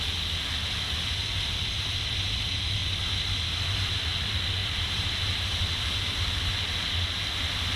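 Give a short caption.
Steady rushing wind and road noise of a car driving at speed on a race track, over a low, even drone, with no clear rise and fall of the engine revs.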